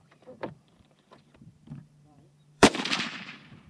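A single .308 Winchester rifle shot: one sharp crack about three seconds in, followed by a rolling echo that fades over roughly a second.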